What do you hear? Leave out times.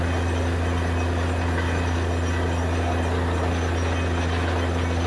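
Truck-mounted borewell drilling rig running steadily while drilling: a loud, unchanging machine noise with a strong low hum.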